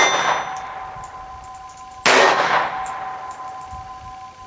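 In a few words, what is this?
pistol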